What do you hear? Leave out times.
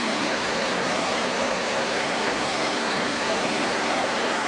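O gauge electric model train running on the layout's track: a steady rushing noise of wheels and motor.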